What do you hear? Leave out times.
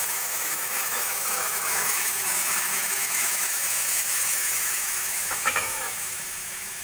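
Boiled arhar dal with vegetables poured onto hot oil, ghee and cumin-chilli tempering in a kadai, sizzling steadily and slowly dying down as the liquid cools the fat.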